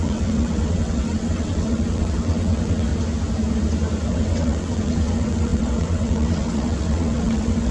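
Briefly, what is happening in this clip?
Steady mechanical background noise: a low rumble with a constant hum that does not change.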